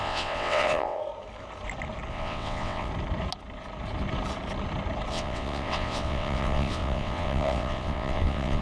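Wind buffeting the microphone and tyres rolling as a mountain bike is ridden, moving from dirt onto pavement, with faint light ticks from the bike.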